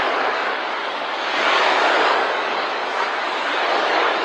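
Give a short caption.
Small waves washing onto a lakeshore.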